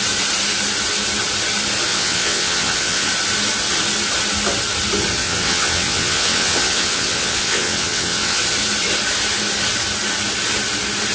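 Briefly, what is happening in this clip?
Ground beef sizzling as it browns in a skillet, stirred with a utensil now and then.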